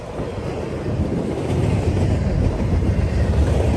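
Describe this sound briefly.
A long freight train's cars rolling past close by, a steady rumble with the wheels clicking over the rail joints again and again.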